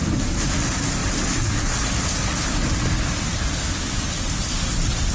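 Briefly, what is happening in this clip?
Heavy rain pouring down steadily.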